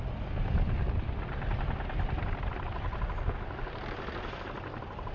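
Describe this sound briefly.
M1A2 Abrams tank driving past over rough ground: a steady low rumble of its gas-turbine engine and tracks.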